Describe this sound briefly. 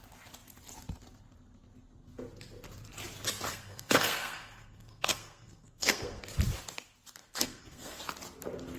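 Glossy slime being squeezed, kneaded and stretched by hand: irregular wet squelches and sharp crackling clicks as trapped air is squeezed through it.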